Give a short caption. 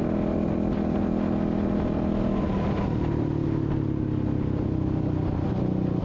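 Suzuki LTR 450 quad's single-cylinder four-stroke engine running under way at a steady pitch.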